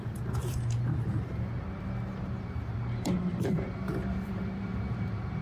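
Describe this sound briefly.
A few sharp clicks and clunks from a caulking gun of Sikaflex sealant and a plastic cable-entry box being handled on a metal van roof.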